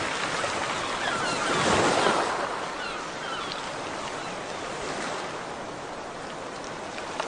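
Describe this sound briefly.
Small waves lapping on a lake shore with wind, under many short waterbird calls.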